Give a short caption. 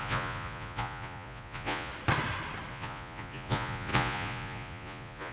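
Volleyballs being struck and bouncing on a hardwood gym floor.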